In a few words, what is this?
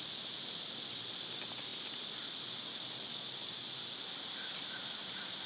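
insects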